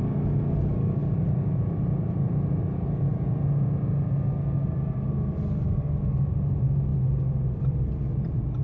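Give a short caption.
Car engine and road drone heard from inside the cabin while driving, a steady low hum whose pitch drifts slowly down. Under it runs the warm engine's rpm-linked rubbing noise, like a fan rubbing or hitting something, still present but fainter than when cold.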